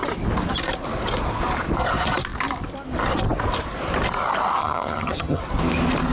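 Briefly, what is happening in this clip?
Stunt scooter rolling over a concrete skatepark. The wheels make a continuous rough rumble, with repeated sharp knocks and clacks as it rides over transitions and lands.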